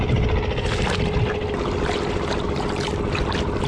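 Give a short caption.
Hands sloshing and splashing a live octopus about in shallow seawater, with irregular splashes and drips, over the steady drone of an engine running.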